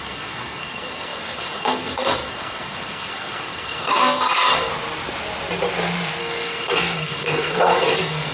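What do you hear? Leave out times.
A stainless steel lid is lifted off a steel kadai with metal clinks.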